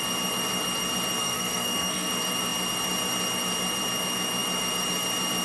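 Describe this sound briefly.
Metal lathe running steadily, boring a land inside a bullet-mold cavity, its drive giving a steady hum and whine.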